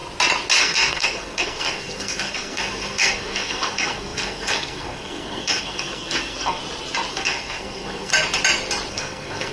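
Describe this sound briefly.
A kitten lapping milk from a bowl.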